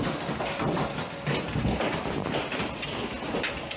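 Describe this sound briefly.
Heavy hail pelting down, a dense irregular clatter of many hailstones striking the ground and porch over a steady rush.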